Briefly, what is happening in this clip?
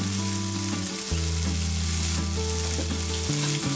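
Onion, garlic and tomato sizzling in hot oil in a nonstick skillet, stirred with a kitchen spoon that clicks and scrapes against the pan now and then. A steady low hum runs underneath.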